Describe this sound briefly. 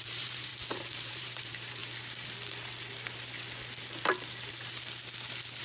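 Bacon-wrapped pieces of meat sizzling on a hot perforated steel griddle over charcoal.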